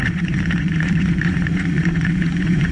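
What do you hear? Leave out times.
Outboard motor pushing an aluminium jon boat along, running steadily at cruising speed.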